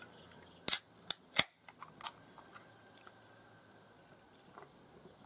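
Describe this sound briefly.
Aluminium lager can opened by its pull tab.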